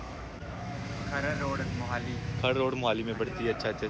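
A motor vehicle's low engine and road rumble, swelling through the middle as it passes, under people talking.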